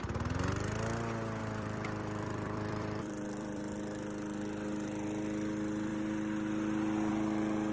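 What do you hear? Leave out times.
Gas push mower's small engine.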